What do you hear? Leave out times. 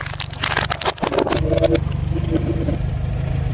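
Car engine idling steadily while its tyre rolls over and crushes plastic cups and food containers on asphalt.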